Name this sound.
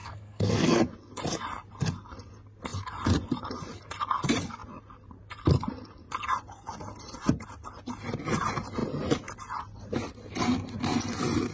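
freezer frost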